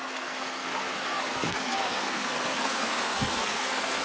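Creek water running steadily over rocks between shelves of ice, an even rushing sound.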